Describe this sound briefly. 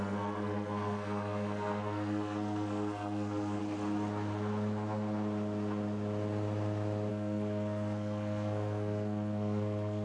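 Seaplane's propeller engines at takeoff power, heard from inside the cabin.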